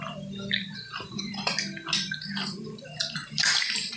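Close-up wet, clicky mouth smacks of someone chewing a mouthful of buras rice cake, over a low steady hum. A louder sharp crackle and rustle comes near the end as the food on its banana leaf is handled again.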